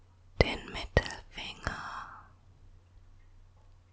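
A woman whispering briefly for about two seconds, starting just over half a second in, with three sharp mouth clicks among the whispered sounds.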